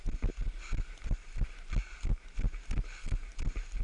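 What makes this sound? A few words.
footsteps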